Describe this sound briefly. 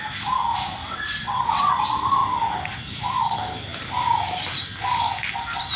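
Zebra dove (perkutut) cooing.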